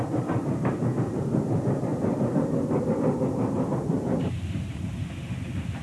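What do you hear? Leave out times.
Union Pacific steam locomotive whistle sounding several notes at once in four blasts: long, long, short, long, the grade-crossing signal.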